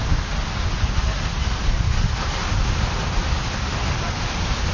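Ocean surf breaking, a steady hiss, with gusts of wind rumbling on the microphone.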